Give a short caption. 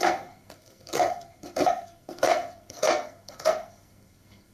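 Knife chopping on a cutting board: a few scattered strokes.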